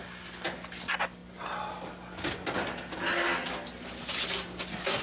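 Kitchen clatter from tea-making: tins, lids and crockery knocked and handled on a counter, a string of sharp clicks and knocks with short rustling stretches. A steady low hum runs underneath.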